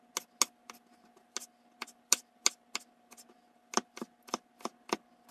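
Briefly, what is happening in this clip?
Kitchen knife dicing peeled tomatoes on a wooden cutting board.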